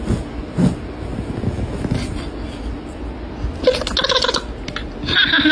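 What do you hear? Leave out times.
A few soft thumps.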